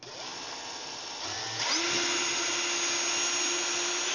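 Cordless drill with a 3 mm bit drilling a hole through the top panel of a 3D-printer enclosure. The motor starts about a quarter second in, speeds up about two seconds in, and then runs steadily at speed.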